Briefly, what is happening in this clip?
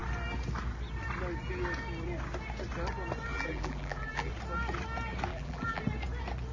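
Hoofbeats of a horse cantering on an arena's sand footing and jumping fences: a run of soft thuds.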